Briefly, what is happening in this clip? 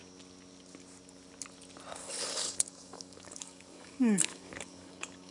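Close-miked mouth sounds of biting into and chewing a shawarma wrap, with small wet clicks throughout.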